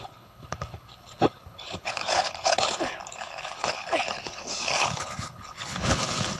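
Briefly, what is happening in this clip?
Cabbages being picked by hand: crisp crunching and tearing of cabbage leaves as heads are broken off, with rustling handling and a few sharp snaps.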